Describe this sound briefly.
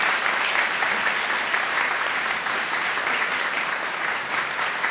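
A large audience applauding steadily in greeting as a speaker is called to the stage.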